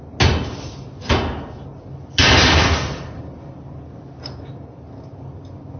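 Steel railing panel being set down onto a steel welding jig: two metal knocks, then a louder, longer clatter about two seconds in, followed by a few faint ticks.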